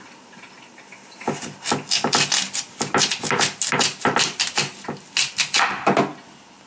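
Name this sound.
knife chopping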